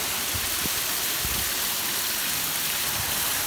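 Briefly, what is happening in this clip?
Steady hiss and patter of rain falling on a swimming pool and wet stone paving, with scattered low knocks.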